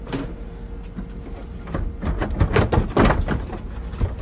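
Knocks and plastic rattles from a Ford F-150's dashboard being handled and worked loose, with one knock shortly in and a clatter of knocks about two to three and a half seconds in. A faint steady hum runs underneath.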